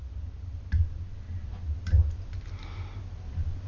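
Light clicks and ticks of a whip-finish tool and tying thread being worked at a fly-tying vise, with low handling bumps underneath. There are sharp clicks about one second and two seconds in.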